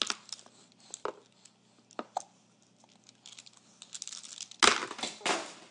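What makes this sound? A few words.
baby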